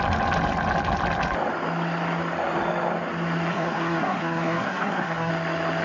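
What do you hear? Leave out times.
Hand-held immersion blender running in a steel pot of cooked vegetables, puréeing them.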